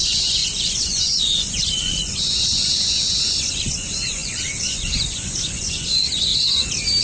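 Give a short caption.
A colony of baya weavers chattering, with many overlapping short chirps and trills, over a steady high-pitched insect drone.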